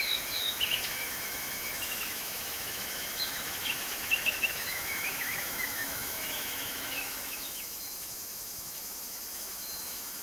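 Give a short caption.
Outdoor ambience of birdsong over a faint, steady high insect hiss.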